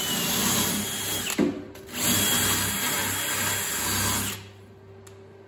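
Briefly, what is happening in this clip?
Cordless drill spinning a small wire cup brush against welded sheet steel, scrubbing off leftover paint.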